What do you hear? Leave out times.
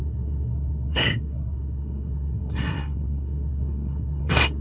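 A woman crying.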